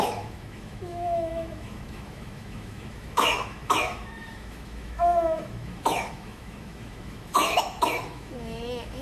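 Coughing: six short coughs, two of them coming in quick pairs, about three and a half and seven and a half seconds in. Brief high-pitched voice sounds fall between the coughs.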